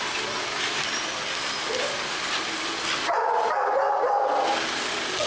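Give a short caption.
Dog barking.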